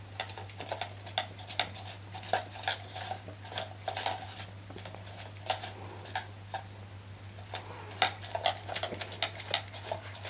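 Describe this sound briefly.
A small Chihuahua licking out an empty plastic cream cup and pushing it over a tiled floor: a busy run of light clicks, taps and scrapes of the plastic cup on the tiles along with licking.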